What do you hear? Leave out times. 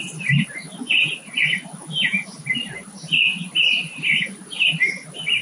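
Small birds chirping.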